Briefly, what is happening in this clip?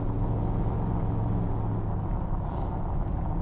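Pickup truck door clunks and knocks as the driver climbs in.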